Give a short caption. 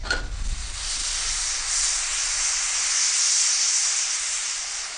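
Steam hissing from the open cylinder drain cocks of a narrow-gauge 2-10-2T steam tank locomotive.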